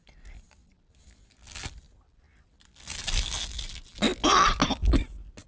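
Close-mic chewing of a thick, chocolate-coated protein bar: wet crunching and mouth noises in a few bursts, about one and a half, three and four and a half seconds in.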